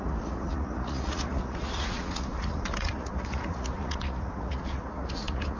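Light rustling and scattered short clicks from a freshly cut artichoke head being handled and turned among the plant's leaves, over a steady low rumble.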